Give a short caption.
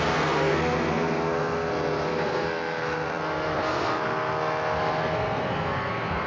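A drag-racing motorcycle launches and accelerates away hard.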